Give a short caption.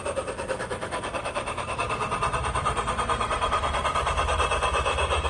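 Large-scale garden railway model of Thomas the Tank Engine running along the track: a steady motor and wheel rumble with a rapid, even pulsing.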